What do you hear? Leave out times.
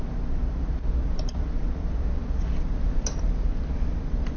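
Computer mouse buttons clicking now and then, a handful of sharp separate clicks, over a faint low hum from the microphone.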